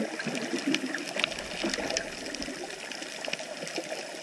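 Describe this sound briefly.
Water sloshing and gurgling around an action camera held underwater, heard muffled through its waterproof housing, with many faint scattered clicks and two brief low rumbles.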